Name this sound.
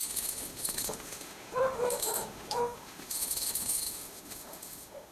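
dog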